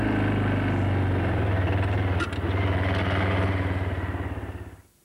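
Kawasaki quad bike (ATV) engine running steadily as the quad moves off, with a couple of faint clicks about halfway through. It fades out about five seconds in.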